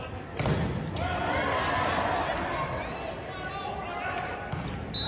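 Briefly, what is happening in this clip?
A volleyball struck hard in a large, echoing gym during a rally.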